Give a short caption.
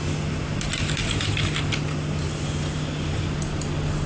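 Computer keyboard typing, faint.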